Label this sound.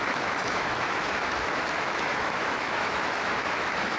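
crowd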